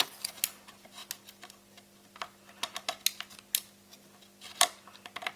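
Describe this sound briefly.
An LVDS ribbon-cable plug being pushed into and pulled out of its socket on a TV circuit board, again and again, making irregular small clicks and scrapes. The plug is being reseated several times to wipe dirt off the connector's contacts, the cause of a bad connection.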